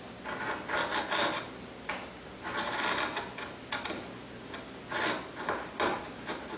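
Small V gouge pushed by hand through a hardwood board, carving shallow grooves: several short scraping cuts in bursts, as chips break away.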